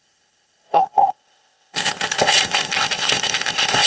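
Computer keyboard typing, a quick run of key clicks lasting about two seconds. It is preceded about a second in by two short pops.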